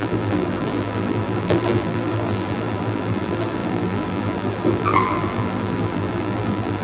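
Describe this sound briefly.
Steady workshop hum with a faint constant tone, broken by a few brief high squeaky clicks, about four spread through.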